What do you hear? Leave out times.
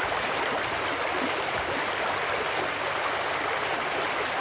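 Shallow trout stream rushing steadily over rocks in a riffle, a constant splashing water noise without let-up.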